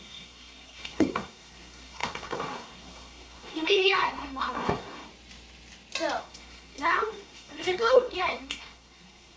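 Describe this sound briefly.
Children talking, with a few sharp clicks of plastic toy parts being handled.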